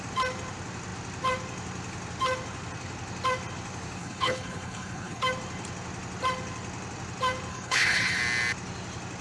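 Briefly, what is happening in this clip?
Inside the cab of a 1991 Chevy C-1500 pickup at about 45–50 mph: a steady engine and road drone.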